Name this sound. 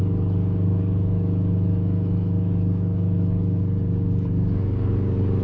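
car engine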